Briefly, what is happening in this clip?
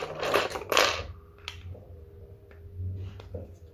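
Hard plastic Playmobil toy pieces being handled and pressed together: a few short scraping, rattling bursts.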